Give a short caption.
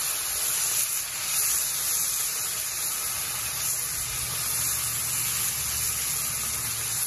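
A whole spatchcocked chicken searing in hot oil in a cast iron skillet: loud, steady sizzling and frying.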